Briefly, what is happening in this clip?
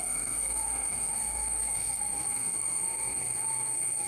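Steady, high-pitched insect drone, unbroken and even, with a faint wavering sound underneath.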